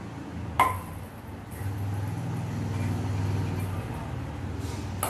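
Two sharp taps of a table tennis paddle striking a ping-pong ball, about half a second in and near the end, over a steady low hum.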